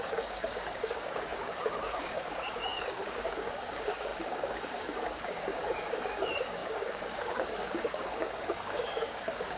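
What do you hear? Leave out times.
A jungle river babbling and trickling steadily, with short high chirps now and then.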